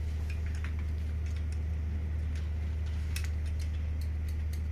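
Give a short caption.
A steady low hum.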